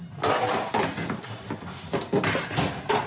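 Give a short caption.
Stainless steel hotel pans clanking and scraping against each other and the steel sink as they are scrubbed and stacked by hand in a three-compartment sink, with water splashing. A busy, continuous clatter of knocks and clinks that briefly lulls a few times.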